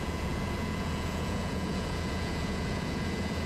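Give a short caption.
UH-60 Black Hawk helicopter's twin turboshaft engines and main rotor running steadily, heard from inside the open cabin door. The sound is loud: a deep, even drone with a steady high turbine whine over it.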